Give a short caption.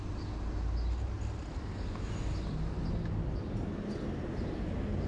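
City street traffic with a steady low rumble.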